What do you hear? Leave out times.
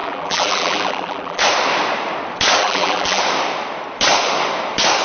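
Semi-automatic pistol firing a string of about fourteen shots, each trailing off in an echo.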